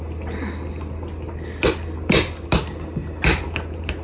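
Metal utensil clinking against the side of a bowl about five times, in the second half, while shredded pork is stirred into barbecue sauce.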